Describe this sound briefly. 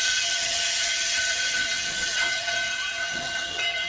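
Standing Virginia & Truckee No. 29, a 2-8-0 steam locomotive, hissing steam.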